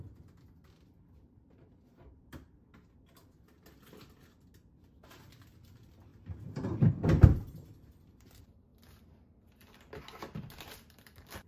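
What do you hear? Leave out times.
Kitchen handling sounds: a paper packet torn open and handled over a glass bowl, with scattered clicks and knocks.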